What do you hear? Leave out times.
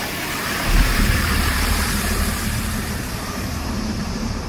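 Street traffic.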